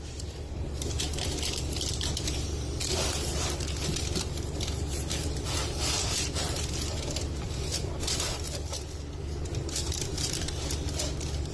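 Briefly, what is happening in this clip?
Aluminium foil lining a baking tray crinkling and rustling as hands press and tuck a coiled filo-pastry börek, with soft patting of the oiled dough.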